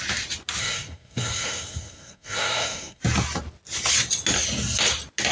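Hands rubbing and pressing paper down onto a cardboard notebook cover in a series of short strokes, with one sharp click about five seconds in.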